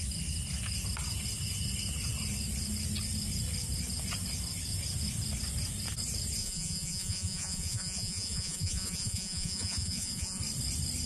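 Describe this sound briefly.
Crickets trilling steadily in a dense, rapidly pulsing chorus. A few light clinks of spoons against plates and the pot are scattered through it.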